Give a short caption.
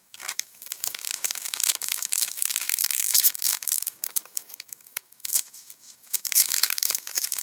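Foil booster pack wrapper of Pokémon trading cards crinkling and being torn open by hand.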